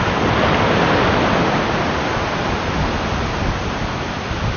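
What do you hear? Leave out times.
Ocean surf breaking on a beach.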